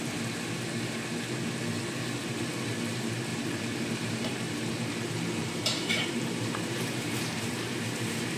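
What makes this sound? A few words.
frying food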